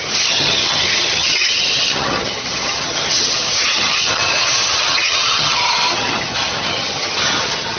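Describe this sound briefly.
Metal-forming machinery in a metal water bottle factory.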